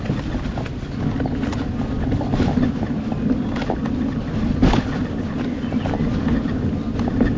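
Electric unicycle riding over a bumpy forest dirt trail: a steady low rumble of tyre and wind on the microphone, with irregular knocks and rattles from bumps in the path. The loudest knock comes about five seconds in.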